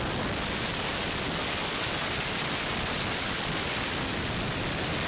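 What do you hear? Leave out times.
Steady rush of wind buffeting the microphone of a motorcycle-mounted camera at road speed, a hiss that drowns out the engine.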